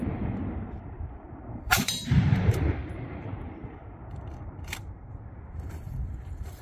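A single rifle shot about two seconds in, followed by the clang of the hit steel target ringing out. A short sharp click comes near five seconds.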